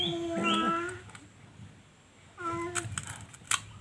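A baby's high-pitched vocalising: one sound about a second long at the start and a shorter one a little before the end, then a few sharp crunches as it bites into a cracker.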